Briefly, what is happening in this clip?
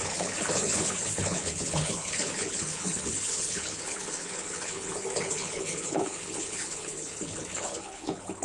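Tap water running into a stainless steel sink as raw green bananas are rubbed and rinsed under it by hand.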